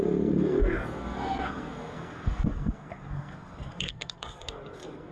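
People climbing into a van through its open side door: a few dull thumps, then a quick run of sharp clicks and crackles about three and a half seconds in.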